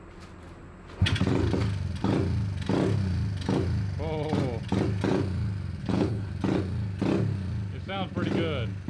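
Freshly rebuilt Honda Z50R engine, a 108cc big-bore four-stroke single with a race head and cam, starting about a second in and then revved in repeated short throttle blips. It sounds pretty mean.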